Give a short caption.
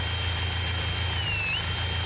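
Ryobi brushless cordless drill spinning a snowmobile oil injection pump backwards through a flathead bit, to prime the pump and its oil lines.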